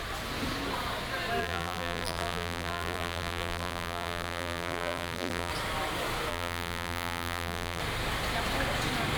自強市場, Dadu Dist., Taichung City - traditional market
in the traditional market, traffic sound, Being sorted out, Cleaning up the market, Binaural recordings, Sony PCM D100+ Soundman OKM II